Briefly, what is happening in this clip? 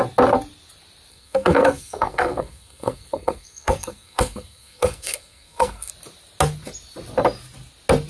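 Machete blade chopping into a green bamboo pole resting on a wooden beam.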